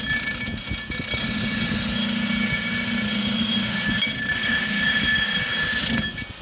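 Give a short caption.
Wire wheel on a Baldor 334B 3/4 hp three-phase buffer grinder scouring a steel plate pressed hard against it: a loud, steady hissing scratch with ringing high tones over the motor's hum, with two sharp ticks. The motor holds its speed under the load.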